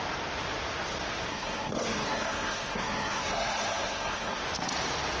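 Tennis ball struck by children's rackets and bouncing on the court, several sharp pops each with a short echo under the air dome, the loudest about one and a half seconds in and just before the end, over a steady hiss.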